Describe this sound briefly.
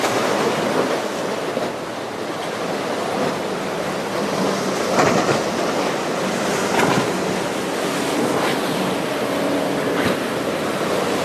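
Rough surf and choppy water breaking, with wind buffeting the microphone and a low, steady hum of outboard engines from boats running through the chop.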